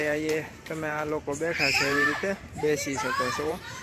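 A man's voice talking, with some drawn-out vowels, in several phrases broken by short pauses.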